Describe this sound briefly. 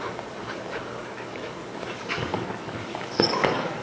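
A dog and a cat play-fighting: scattered scuffles and knocks.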